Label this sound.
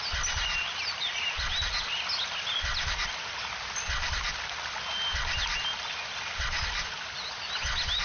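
breathing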